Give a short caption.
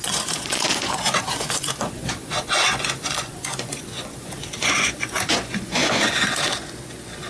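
Scattered light clicks, taps and scrapes of metal and hand tools being handled at a jeweller's bench, as a hollow gold bangle is set in steel cross-locking tweezers on a soldering block.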